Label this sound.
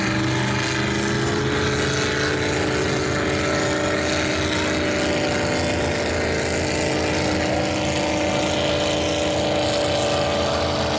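speedboat engine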